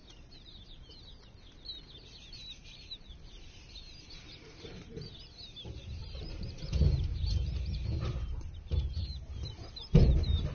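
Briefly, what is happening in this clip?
Baby chicks peeping.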